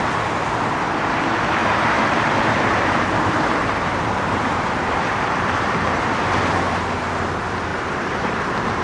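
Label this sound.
road traffic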